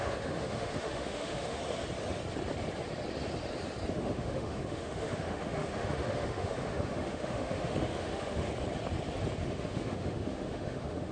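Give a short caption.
Sea surf breaking and washing up a sandy beach in a steady, swelling rush, with wind buffeting the microphone.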